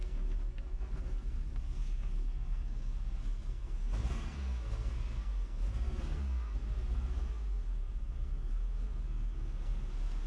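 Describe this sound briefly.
1991 Toyota Celica GT's four-cylinder engine running steadily just after catching. This is its first start on freshly fitted replacement fuel injectors, after the emptied fuel system had to be primed.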